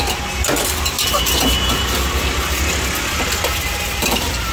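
Steel spoon and utensils clinking and scraping against stainless-steel pots and a mixing bowl as bhel puri is made, about six sharp clinks, some with a short metallic ring. A steady low rumble runs underneath.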